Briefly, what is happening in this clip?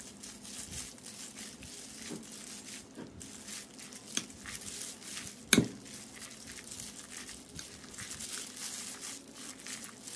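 Kitchen handling sounds around a ceramic mixing bowl.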